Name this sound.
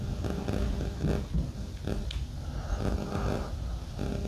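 handling noise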